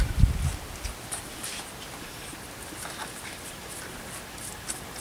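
A brown hen held in hand while her head feathers are parted, making a few faint, scattered sounds, with low handling thumps in the first second.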